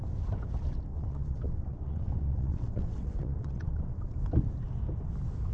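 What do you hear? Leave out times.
Wind on the microphone and small waves slapping against the side of a fishing boat, a steady low rumble.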